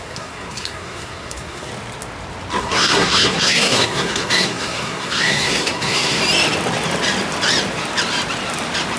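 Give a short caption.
Tamiya Clodbuster RC monster truck's twin electric motors and gearboxes whining, the pitch sweeping up and down again and again as the throttle is worked, over a steady hiss of rain.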